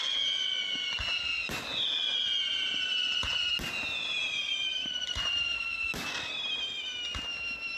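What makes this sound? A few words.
fireworks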